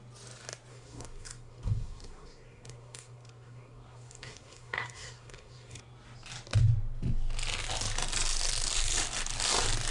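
A loud thump about six and a half seconds in, after a couple of faint knocks, then the foil wrapper of a Topps Jumbo trading-card pack crinkling and tearing as it is handled and opened, through the last couple of seconds.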